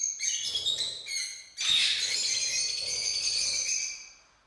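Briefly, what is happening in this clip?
A flock of peach-faced lovebirds (Agapornis roseicollis) chirping and calling over one another, shrill and nearly continuous.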